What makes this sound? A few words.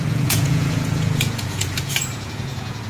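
engine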